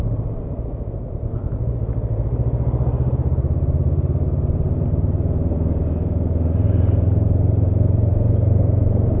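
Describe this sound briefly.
Honda CB500F parallel-twin engine running as the motorcycle rides along at town speed, a steady low rumble.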